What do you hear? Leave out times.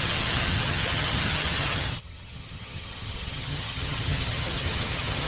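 Waterfall crashing into a rock pool, a dense steady rushing roar.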